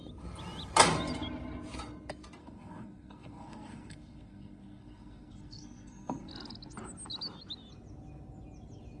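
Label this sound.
baking tray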